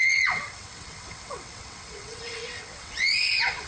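Two short, high-pitched squealing calls, one at the start and one about three seconds in, each rising briefly and then sliding down in pitch.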